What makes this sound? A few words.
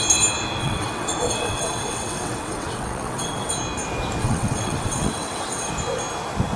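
chimes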